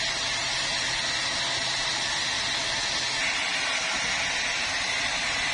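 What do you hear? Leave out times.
Large sawmill log bandsaw running as it cuts red meranti timber: a continuous machine noise with hiss, with no pauses.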